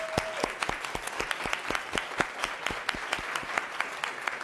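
Small audience applauding, with many separate, distinct hand claps that keep up steadily throughout.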